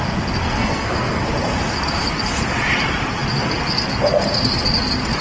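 Steady outdoor background noise: a low rumble with a thin, steady high-pitched whine above it.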